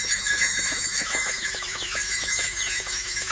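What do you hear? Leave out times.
Steady hiss of an old 1930s optical film soundtrack.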